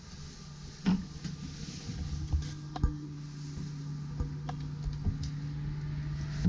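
Scattered light clicks and knocks from someone moving through a small cabin and doorway, over a steady low hum; a heavier thump comes near the end.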